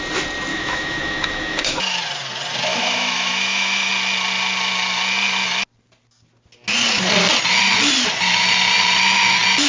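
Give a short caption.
Electric magnetic drill press running and cutting holes in steel plate, a steady motor whine whose pitch wavers as the cutter loads up. Several separate cuts follow one another, each starting and stopping abruptly, with two short silences between them.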